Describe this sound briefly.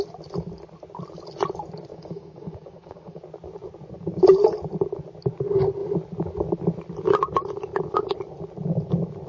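Muffled, underwater-sounding water: a low churning gurgle scattered with clicks and pops.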